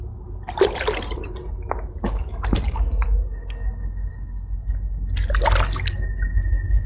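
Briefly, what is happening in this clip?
Water splashing and dripping in about six short, separate bursts over a steady low rumble, as a freshly caught smallmouth bass is handled at the water's edge.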